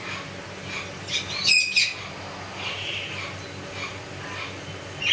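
Hill myna giving loud, harsh squawks: one burst about one and a half seconds in and another near the end, with softer calls between. The uploader puts the bird's calling down to it being in breeding condition.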